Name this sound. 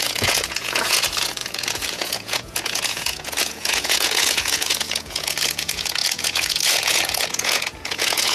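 tissue paper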